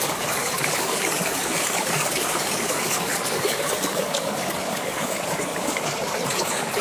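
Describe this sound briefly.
Waterfall: water falling and splashing steadily, an even rushing with small splashes through it.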